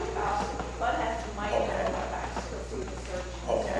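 Speech only: a person talking, too indistinct to make out.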